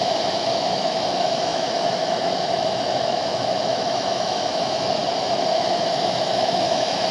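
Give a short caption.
Compressed-air paint spray gun hissing steadily as it lays clear coat on a car body, an even rushing of air with no breaks.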